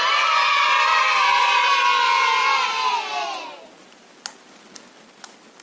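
A crowd of children cheering and shouting for about four seconds, the voices sliding down in pitch as it fades. Then a few sharp clicks about every half second as the slime is squeezed in the hand.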